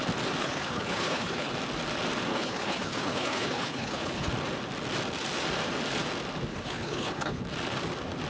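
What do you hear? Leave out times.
Heavy downpour pelting a car's roof and windshield, a loud, steady rush of rain.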